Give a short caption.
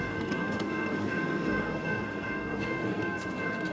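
Grade-crossing bell ringing steadily while a CSX diesel locomotive approaches, its engine rumble growing louder.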